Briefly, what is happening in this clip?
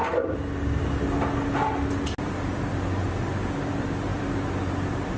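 A steady machine hum.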